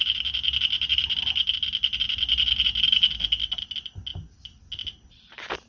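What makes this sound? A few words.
radiation detector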